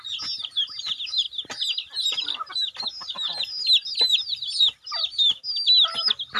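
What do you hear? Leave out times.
Poultry chicks peeping rapidly and without pause, with adult fowl calling among them.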